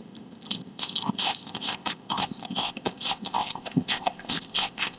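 A person quietly chewing a mouthful of food close to the microphone: a quick, irregular run of short crunchy, smacking chews, about three or four a second.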